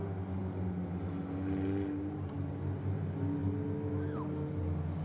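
Several Junkyard Dogs–class stock car engines running together as the cars circle a short oval, their notes holding fairly steady with slow small shifts in pitch.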